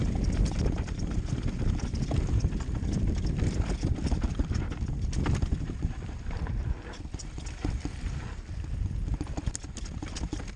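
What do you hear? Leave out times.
Mountain bike descending a rough dirt trail, with wind rumbling on the microphone and the bike rattling and knocking over bumps. The rumble swells and fades with speed, dipping briefly a few times.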